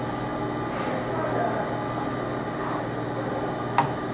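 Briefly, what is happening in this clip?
Fiber laser marking machine running with a steady hum made of several steady tones.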